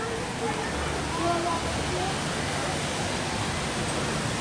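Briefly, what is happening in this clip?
A steady, loud rushing noise like running water, with people talking faintly in the background.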